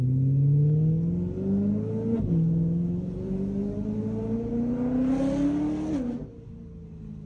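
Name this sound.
car exhaust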